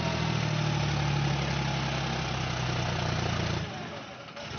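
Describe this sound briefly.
John Deere diesel tractor engine running, first at a lower steady speed.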